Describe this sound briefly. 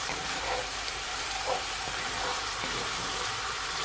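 Ground beef frying in a cast-iron skillet and being stirred with a wooden spoon.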